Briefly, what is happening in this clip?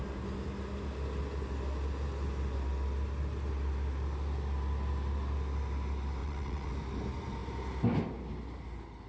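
Loaded heavy dump truck's diesel engine running as the truck drives up a steel ferry ramp.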